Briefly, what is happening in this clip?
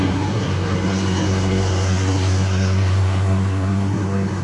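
Caterpillar 336D L ME hydraulic excavator's diesel engine running steadily with a deep, even drone as the machine works, swinging and moving its boom.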